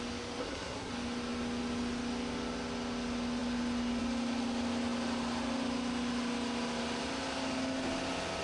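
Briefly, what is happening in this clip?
Volvo EC 300E excavator's diesel engine running steadily under hydraulic load as it dumps a bucket, swings and digs, its hum wavering a little in pitch.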